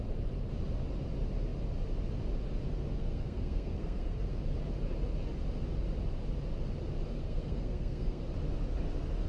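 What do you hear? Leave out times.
The Breitach river rushing through a narrow rock gorge: a steady, deep roar of fast water, loud and unbroken.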